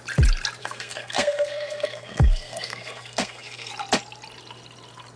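Water poured from a plastic bottle into a tall drinking glass: a run of glugs and splashes as the glass fills, dying away near the end.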